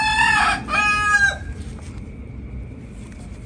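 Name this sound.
rooster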